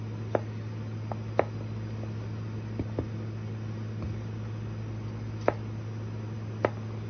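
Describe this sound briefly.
Kitchen knife cutting cucumber into sticks, the blade tapping the cutting board in about nine short, irregular knocks. A steady low hum runs underneath.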